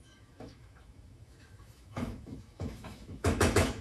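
Wooden spoon in a full stainless steel pot of stew: a few scrapes and knocks from about halfway, then a quick run of sharp knocks near the end as the spoon is tapped against the pot.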